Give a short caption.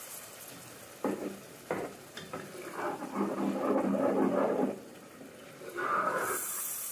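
Tomato sauce and sardine mixture sizzling in a pot, with clicks and scrapes of a plastic spatula stirring it against the pan.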